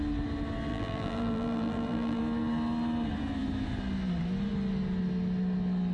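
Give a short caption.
Triumph Daytona 675R's three-cylinder engine running hard on track, with heavy wind rush. Its pitch falls and rises several times as the rider works through the gears.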